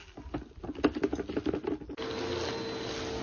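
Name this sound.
vacuum cleaner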